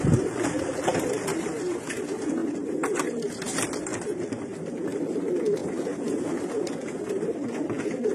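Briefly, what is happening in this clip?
Domestic pigeons cooing, several voices overlapping into a continuous low, wavering coo with no break.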